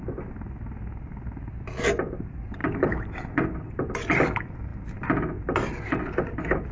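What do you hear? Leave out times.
Metal slotted spatula scraping and knocking against a large metal pan while stirring meat in watery broth, in irregular strokes.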